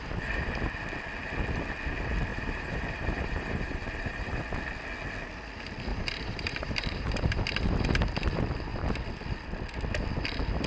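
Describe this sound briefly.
Wind rushing over the microphone of a camera on a road bike riding in a racing pack, with mechanical clicking and rattling from the bicycle.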